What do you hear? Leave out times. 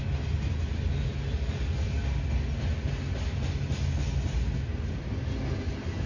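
Freight cars of a BNSF manifest train rolling past: a steady rumble with scattered wheel clicks over the rail joints.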